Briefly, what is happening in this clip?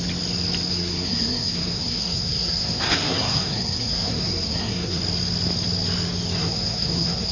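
Insects trilling steadily in a high, continuous chorus with short breaks.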